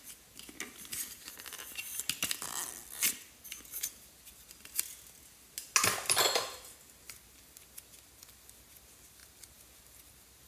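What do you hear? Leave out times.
Hands opening a plastic Hello Kitty toy container: scattered clicks, scrapes and rustles of plastic parts being worked apart.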